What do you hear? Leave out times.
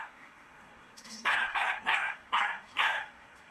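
Dog barking repeatedly in quick runs of one to three sharp barks, with short pauses between runs.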